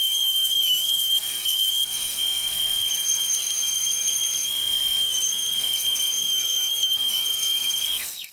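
Electric random orbital sander with a dust-extraction hose running against a wooden cabinet panel: a steady high-pitched whine whose pitch dips slightly now and then. It winds down and stops near the end.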